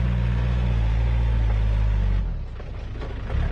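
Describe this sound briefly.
Yanmar EF514T tractor's diesel engine running steadily.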